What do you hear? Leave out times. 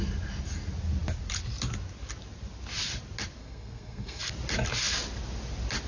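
Typing on a MacBook Air laptop keyboard: quick, irregular key clicks in bursts.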